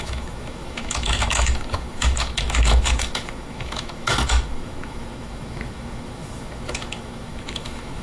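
Typing on a computer keyboard: a quick run of keystrokes, then one louder keystroke a little after three and a half seconds in, and a few faint clicks after that.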